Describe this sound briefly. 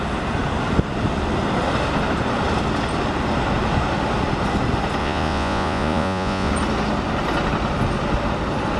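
Diesel engines of heavy earthmoving machines, a wheel loader and a crawler dozer, running steadily as they work dirt.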